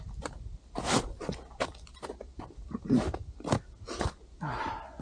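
Hiking footsteps crunching on snow and dirt trail at an irregular pace, with a longer scraping crunch about four and a half seconds in.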